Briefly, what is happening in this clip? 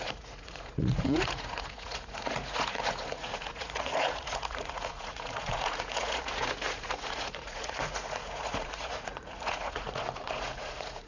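Plastic packaging around a diamond painting kit crinkling and tearing as hands pull at it.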